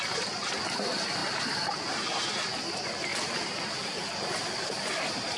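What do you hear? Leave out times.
Outdoor ambience: a steady high-pitched hum throughout, with scattered light crackles and ticks of dry leaves and twigs as a baby macaque moves over the leaf-littered ground.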